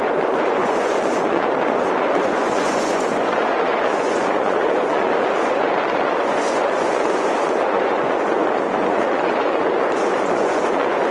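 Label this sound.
wind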